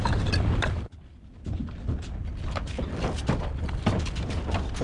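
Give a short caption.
Hollow clay bricks clacking and knocking against one another as they are handled and stacked, over a steady low rumble.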